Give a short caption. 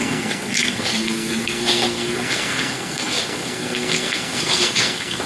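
A person chewing a bite of pan-fried rice-noodle egg pancake with pork chop close to the microphone: faint, irregular mouth clicks and smacks.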